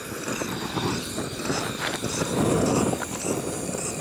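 Campfire kindling crackling as it catches, lit with a butane torch, with a few sharp snaps and a louder dull rustle around the middle.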